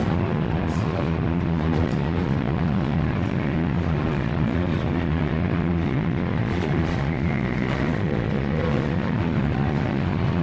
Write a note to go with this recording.
Recorded with a pair of DPA 4060s and a Marantz PMD661